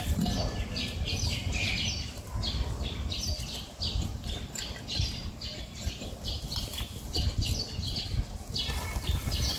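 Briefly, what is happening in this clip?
Scuffling and rustling as two baby monkeys wrestle on artificial grass.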